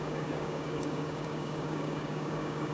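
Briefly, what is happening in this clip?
Steady hum of idling truck engines, a low drone with several constant tones over it.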